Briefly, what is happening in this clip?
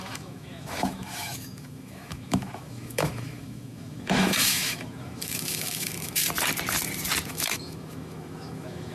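Kitchen handling noises on a metal sheet pan.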